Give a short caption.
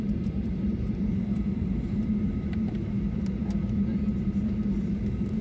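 Airliner cabin noise while taxiing.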